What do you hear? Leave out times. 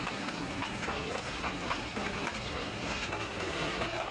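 Freight train of boxcars and a covered hopper rolling past: a steady rumble of wheels on rail, with repeated clacks as the wheels cross the rail joints.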